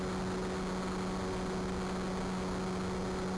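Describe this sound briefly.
Wing Dragon 4 RC plane's motor and propeller droning steadily in flight, with wind hiss.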